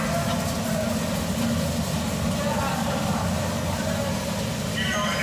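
Bumper cars running on the ride floor: a steady low rumble of the cars' electric drives and wheels. Riders' voices come back in near the end.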